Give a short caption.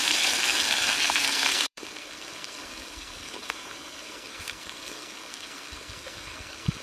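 Whole fish frying in hot oil in a wok over a wood fire: a steady sizzle, louder in two stretches and dropping between them at edit cuts. In the quieter last part there are a few light knocks.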